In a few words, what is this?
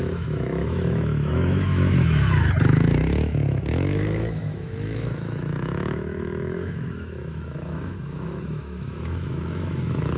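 dirt bike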